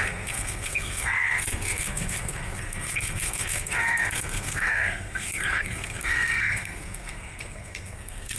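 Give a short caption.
Crows cawing again and again, over quick scraping clicks as fish scales are rasped off small fish against a bonti blade.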